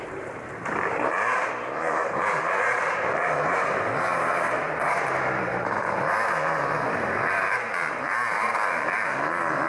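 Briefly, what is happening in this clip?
Enduro dirt-bike engines revving as riders climb the trail and pass close by, the pitch rising and falling over and over.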